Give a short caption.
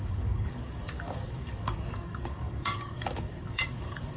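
Someone chewing and biting boiled chicken feet close to the microphone, heard as irregular short sharp clicks.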